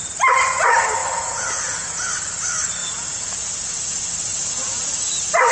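Crow cawing: two loud, harsh caws about half a second apart near the start and another near the end, over a steady high insect drone.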